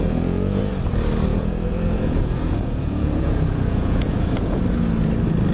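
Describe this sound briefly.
KTM motorcycle engine ridden through traffic, its note rising and falling several times as the rider opens and closes the throttle, over a steady rumble of wind on the microphone.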